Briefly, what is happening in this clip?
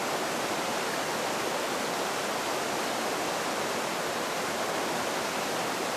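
Rocky creek rushing over boulders and small rapids: a steady, unbroken rush of water.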